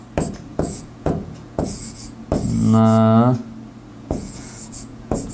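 Stylus writing by hand on a tablet screen: a run of sharp taps roughly twice a second, with short scratchy strokes between them.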